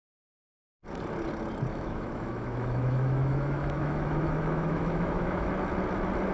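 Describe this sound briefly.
Lyric Cycles e-bike's electric motor whining as the bike pulls away.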